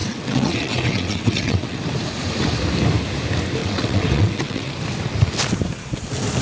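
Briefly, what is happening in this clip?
Dog sled sliding over packed snow: the runners rumble and hiss steadily while wind buffets the microphone.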